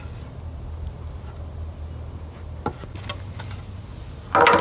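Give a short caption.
Cordless drill-driver with a long pocket-hole bit driving screws into pine boards, run in many short trigger bursts in several groups with pauses between.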